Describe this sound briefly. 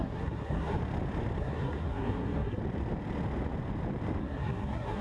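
Onboard sound of a Sodi racing kart at speed: the engine running hard under load with road rumble and wind noise on the mounted camera's microphone, steady and loud with no breaks.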